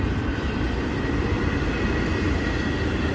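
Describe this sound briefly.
Double-stack intermodal freight cars of a CSX train rolling slowly past on the rails: a steady low rumble of steel wheels on track.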